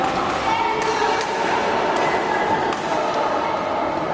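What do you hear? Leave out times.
Badminton rackets striking a shuttlecock.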